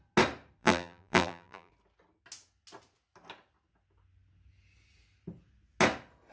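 A pound-and-a-half dead blow hammer striking the punch handle that holds the upper die down on the lower die, crimping a brass rope clamp. Four heavy blows about half a second apart, then lighter knocks, a pause, and another heavy blow about five and a half seconds in, followed by a few smaller knocks.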